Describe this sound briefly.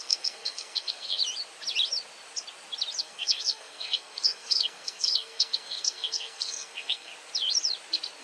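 White wagtail (black-backed Japanese race, Motacilla alba lugens) calling almost without pause.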